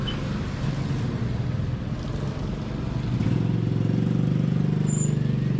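A motor vehicle engine running close by: a steady low hum that swells louder about three seconds in and holds.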